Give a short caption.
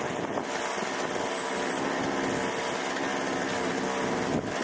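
A powered earth auger's small motor running steadily at a constant speed, with a few scrapes of a steel spade in dry, loose soil.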